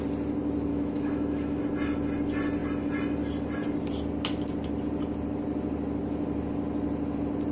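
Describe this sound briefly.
A steady mechanical hum, with a few faint clicks and scrapes from a knife paring the skin off a raw green mango.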